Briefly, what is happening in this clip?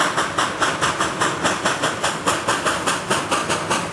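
Coal-fired 2-8-0 steam locomotive working hard with a freight train.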